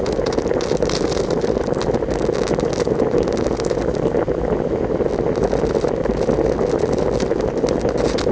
Poznan, Mateckiego street, kitchen - boiling eggs
boiling eggs in a small pot, drops of water trapped under the pot sizzling as they turn into vapor as well as rumble of boiling water as if a horde of horses were racing in the distance.